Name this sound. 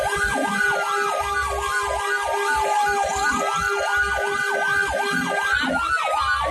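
siren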